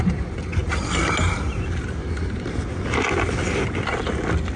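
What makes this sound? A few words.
boat gear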